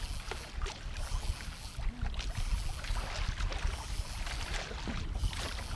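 Wind buffeting the microphone and sea water splashing and lapping against the hull of a small outrigger fishing boat, a steady low rumble with irregular splashes.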